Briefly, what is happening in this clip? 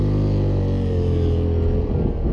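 Yamaha Grizzly 700 quad's single-cylinder four-stroke engine running under way, with wind on the microphone.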